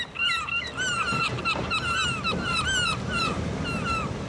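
Small birds chirping: many short, quick chirps overlapping, several a second, over a low background rumble.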